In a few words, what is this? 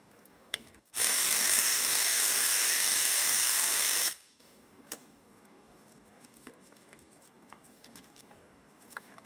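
electric ratchet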